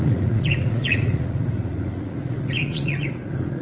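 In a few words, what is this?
budgerigar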